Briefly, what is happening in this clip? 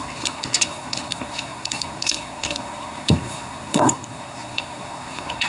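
Scattered small metal clicks and taps from a Torx screwdriver and tiny screws being backed out of a folding knife's handle and set down on the desk.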